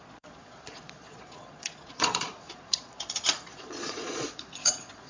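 Chopsticks clicking and tapping against ceramic plates and bowls as food is picked up, a scatter of separate taps with the loudest cluster about three and a half seconds in.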